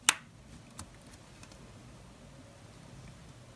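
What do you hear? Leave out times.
Small Chromebook keycap snapping onto its hinge clip as it is pushed down.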